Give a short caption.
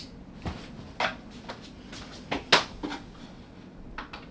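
Irregular light clicks and taps.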